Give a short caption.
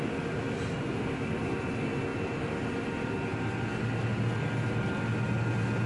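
Combine harvester running steadily while cutting wheat, heard from inside the cab.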